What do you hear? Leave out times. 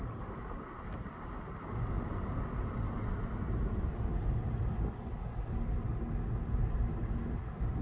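Car driving on a narrow country road, heard from inside the cabin: a steady low rumble of engine and tyre noise.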